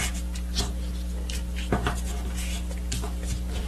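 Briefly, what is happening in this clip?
A sheet of paper being folded and creased by hand: faint, scattered crinkles and rustles as folds are pressed down, a few of them sharper, over a steady low hum.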